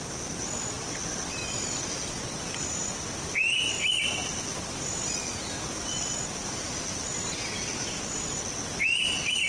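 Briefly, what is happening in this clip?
Indian pitta giving its two-note whistled call.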